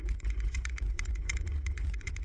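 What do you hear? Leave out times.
Ride noise from a cyclocross bike on a bumpy grass, leaf and dirt course, heard through a handlebar-mounted camera. A continuous low rumble of wind and vibration on the microphone sits under frequent rattles and clicks as the bike jolts over the ground.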